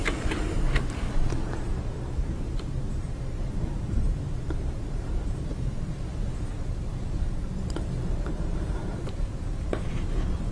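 Steady low rumble of background noise with a few light clicks and knocks, from a plastic mixing bucket being handled and tipped as liquid casting plaster is poured.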